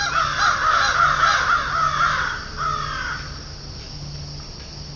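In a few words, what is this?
animal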